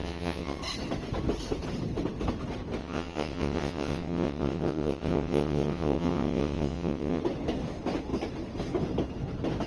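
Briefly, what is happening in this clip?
Electric train running on rails, heard through an open carriage window: a steady rumble with wheels clacking over rail joints and points.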